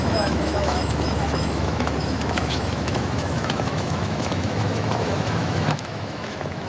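Busy street ambience: background crowd chatter with irregular clopping steps on pavement, cutting off abruptly about five and a half seconds in.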